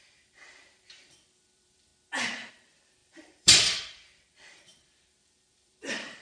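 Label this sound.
heavy breathing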